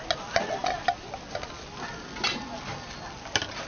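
Pork sizzling on a hot grill, a steady frying hiss, with metal utensils clicking against the cooking surface several times.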